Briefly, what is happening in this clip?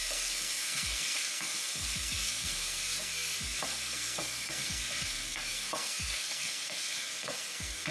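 Chopped onions sizzling in hot oil in a stainless steel pot while a spatula stirs them, scraping and knocking against the pot now and then.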